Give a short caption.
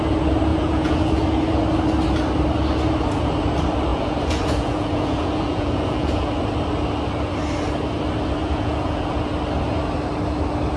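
Kawasaki–CRRC Qingdao Sifang CT251 metro train running between stations, heard inside the passenger car: a steady rumble of wheels on rail with a steady hum held throughout and a few faint ticks.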